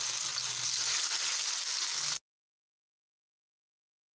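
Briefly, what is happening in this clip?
Marinated, cornflour-coated chicken pieces deep-frying in hot oil in a wok: a loud, steady sizzle and crackle.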